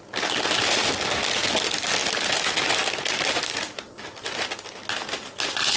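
Clear plastic inner bag of Froot Loops cereal crinkling and rustling as the cereal rings are shaken out into a bowl. The crinkling is dense for about three seconds, then thins to scattered crinkles and clicks.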